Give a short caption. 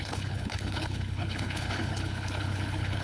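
Fendt Farmer 2 tractor's diesel engine running steadily, with scattered sharp cracks and snaps of wood and branches.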